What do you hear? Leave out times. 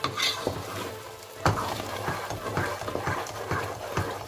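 Wooden spatula stirring and scraping thick beetroot halwa around a metal pot in irregular strokes.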